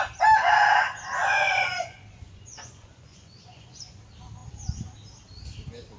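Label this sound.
rooster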